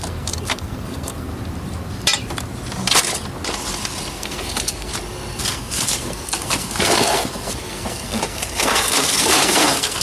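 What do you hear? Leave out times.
Parts of a broken-up Canon photocopier being handled on gravel: scattered clicks and knocks.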